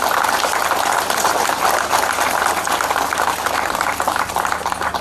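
Crowd applauding: many hands clapping in a dense, even patter, with a steady low hum beneath.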